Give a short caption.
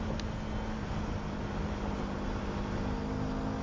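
KTM Duke's single-cylinder engine running under way at rising road speed, its note dipping and climbing several times with throttle and gear changes, over heavy wind rush on the microphone.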